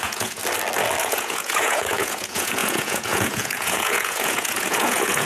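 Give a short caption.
Wrapping paper crinkling and crackling as a small gift box is unwrapped by hand.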